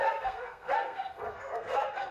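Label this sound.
dog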